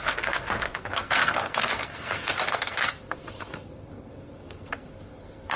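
Sharp knife scoring through raw pork skin, a dense run of crackly scratching clicks lasting about three seconds, followed by a few light ticks.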